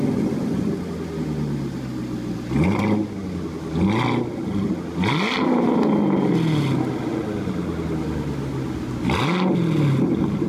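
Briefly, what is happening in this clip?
2014 Corvette Stingray's V8 through a custom performance exhaust, free-revved again and again, the pitch rising and falling with each blip and sharp cracks between some revs.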